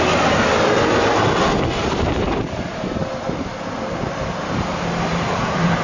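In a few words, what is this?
wind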